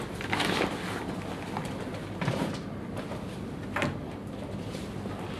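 Handling noise: a swim cap's plastic packet and the backpack's fabric rustling as the packet is pushed into the mesh outer pocket. A few short rustles, the sharpest about four seconds in.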